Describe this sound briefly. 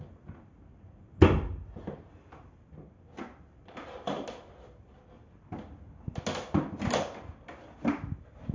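Plastic knocks and clatter from a bagless canister vacuum cleaner being put away with its motor off: the wand and hose bump against the body and the floor.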